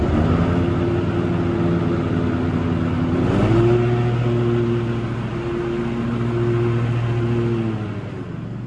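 Husqvarna Z254 zero-turn mower's 26 hp Kohler 7000 Series twin-cylinder engine running as the mower drives and turns. Its pitch rises about three and a half seconds in, holds, then settles back down near the end.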